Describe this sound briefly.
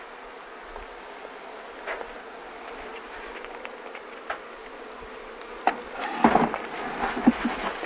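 A honeybee swarm buzzing steadily as it moves into a hive.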